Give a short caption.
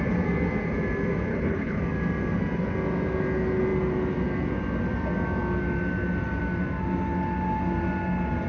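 Inside the passenger saloon of a ScotRail Class 334 electric multiple unit on the move: a steady rumble of wheels and running gear. Over it, the traction motors' whine falls slowly in pitch as the train slows for its next stop.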